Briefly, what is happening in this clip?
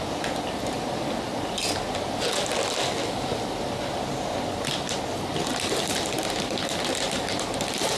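A Doritos chip bag crinkling as a hand rummages in it, and chips being crunched while eating, in scattered short bursts.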